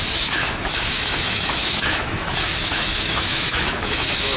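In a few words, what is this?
pneumatic robot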